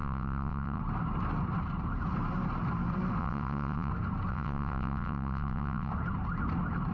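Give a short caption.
Can-Am Maverick X3's turbocharged three-cylinder engine running at steady high revs under race load, loud and unbroken.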